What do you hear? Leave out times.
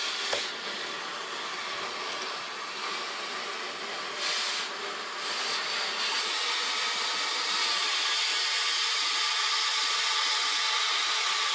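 Oxy-fuel cutting torch hissing steadily as it cuts through steel exhaust heat exchangers.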